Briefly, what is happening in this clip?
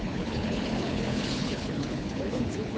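Steady low engine hum, as of a motor vehicle running, with faint voices in the background.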